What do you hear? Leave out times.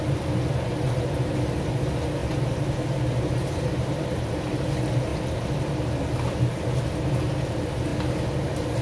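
Steady low fan hum from the kitchen appliances at the stove, with a few light clicks of metal tongs against the wok as crab pieces are turned in the sauce.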